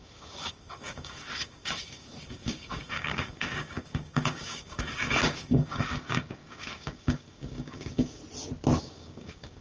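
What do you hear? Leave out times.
A sheet of paper being folded and creased by hand against a tabletop.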